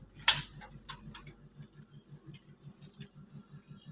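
Light handling clicks: one sharp click about half a second in and a few fainter taps after it, over a faint low ticking that repeats about five times a second.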